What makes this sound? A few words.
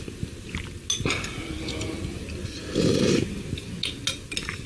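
spoon slurping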